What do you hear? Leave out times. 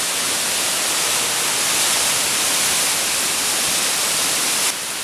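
Steady rushing noise of a thunderstorm's strong wind tossing tree foliage, with rain.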